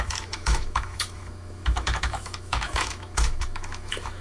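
Typing on a computer keyboard: irregular keystrokes, with two louder key presses about two-thirds of a second in and about three and a half seconds in. A low steady hum runs underneath.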